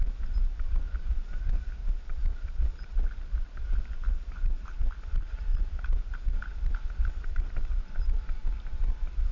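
Footfalls of the runner carrying the action camera, thudding in a steady running rhythm of about three strides a second, with wind rumbling on the microphone.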